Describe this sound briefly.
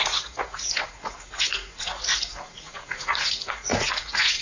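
Close-miked eating: a person chewing mouthfuls of rice with hilsa fish curry, with many small wet mouth clicks throughout and a couple of longer smacking noises.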